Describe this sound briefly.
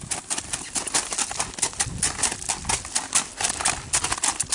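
Horse's hooves striking a gravel driveway at a brisk gait, a quick run of crunching hoofbeats that grows louder as the horse comes closer.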